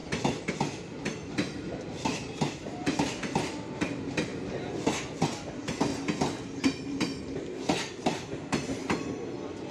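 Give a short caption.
Passenger train coaches rolling past, their wheels clattering over the rail joints in a steady clickety-clack over a running rumble.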